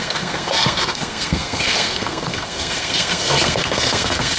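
Hands handling the plastic lower glove box and dash trim of a Range Rover Sport: scattered light clicks and rustles, a little busier near the end.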